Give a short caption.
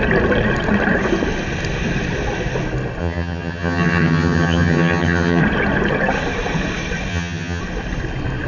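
Scuba diver breathing underwater through a regulator.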